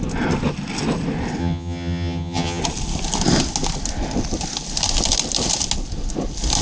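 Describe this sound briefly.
Dry brush, twigs and dead grass rustling and snapping as someone pushes through them on foot.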